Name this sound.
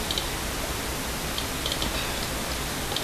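computer mouse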